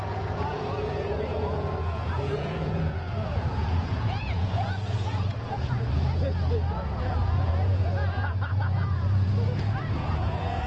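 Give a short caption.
Several school bus engines running hard in a demolition derby, under many crowd voices shouting and cheering.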